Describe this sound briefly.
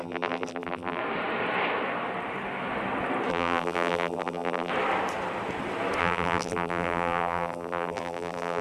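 Loud, steady jet noise from the Red Arrows' formation of nine BAE Hawk T1 jets flying over, with a slow swirling, phasing quality.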